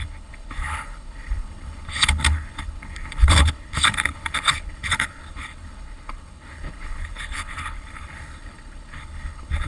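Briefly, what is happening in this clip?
Rocks and gravel crunching and the dirt bike knocking and scraping as it goes down a steep rocky slope.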